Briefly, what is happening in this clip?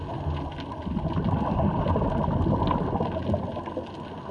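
Scuba diver breathing through a regulator underwater.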